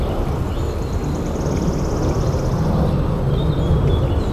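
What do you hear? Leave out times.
Steady low rumbling background noise outdoors.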